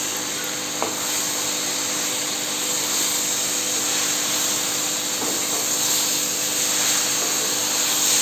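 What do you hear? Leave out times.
Cut brinjal and potato sizzling in hot oil in a kadai while being stirred with a wooden spatula.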